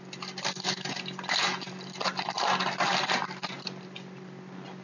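Foil trading-card pack wrapper being torn open and crinkled by hand as the cards are pulled out: a run of crackling rustles lasting about three seconds, loudest in the middle.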